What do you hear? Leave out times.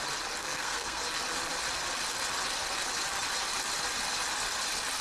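Shimano Alfine 8 (SG-S501) planetary internal gear hub in its top, 8th gear, whirring as the pedals are turned by hand and the rear wheel spins, heard from right beside the hub. It runs on its original factory grease, which gives a dull, viscous-sounding whir rather than a ringing one.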